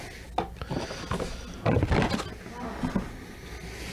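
Gloved hands handling a cardboard case and foil-wrapped trading-card packs: scattered soft knocks and rustles, with a louder thump about two seconds in.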